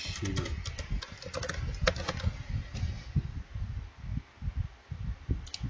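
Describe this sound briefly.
Typing on a computer keyboard and clicking a mouse while editing text.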